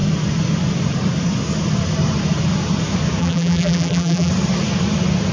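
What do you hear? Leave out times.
Airbus A320-214's twin CFM56 turbofan engines running steadily as the airliner rolls along the runway, a low hum under an even jet rush.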